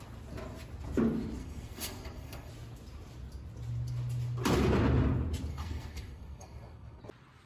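Shuffling and light knocks as a person moves out of a stripped car body, then one loud slam about four and a half seconds in that rings out briefly.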